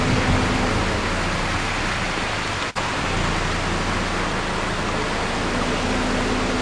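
Steady rushing noise with a low hum underneath, typical of a vehicle's cabin while driving along a road. The sound drops out for an instant about two and a half seconds in.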